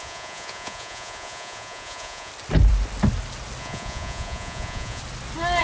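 Steady patter of rain on a car's windshield and roof, heard from inside the car. A bit under three seconds in comes a heavy thump with a second knock just after, as a car door is opened, and the rain is louder through the open door from then on.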